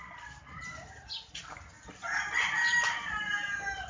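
A rooster crowing: one long call begins a little past halfway and trails off near the end, with fainter fowl calls in the first second.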